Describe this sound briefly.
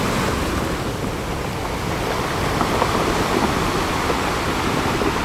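Ocean waves washing onto a shore: a steady rush of surf.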